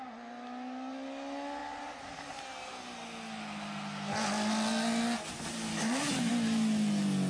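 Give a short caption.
Rally cars at full attack on a special stage: small four-cylinder hatchback engines revving hard, the pitch dropping on braking and downshifts and climbing again through the gears. Two cars pass one after the other.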